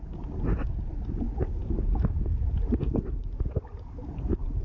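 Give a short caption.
Muffled underwater rumble of moving water picked up by a camera below the surface, with scattered clicks and knocks throughout.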